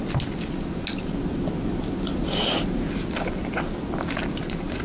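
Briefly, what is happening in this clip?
Close-miked chewing and wet mouth clicks of someone eating soft hamburger steak in demi-glace sauce with rice.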